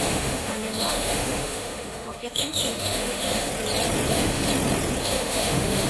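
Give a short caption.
Sewing machine belt-driven by a small electric motor, running steadily with a motor hum as cloth is stitched through it.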